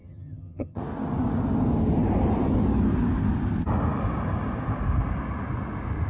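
A car driving past on a street, its tyre and engine noise swelling about a second in, then steady traffic noise.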